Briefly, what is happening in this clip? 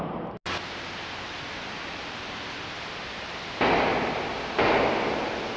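Loud static-like noise from an experimental noise track.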